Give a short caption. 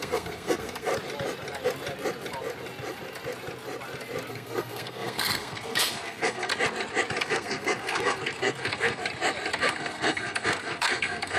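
Foos Junior 4 hp hit-and-miss engine running.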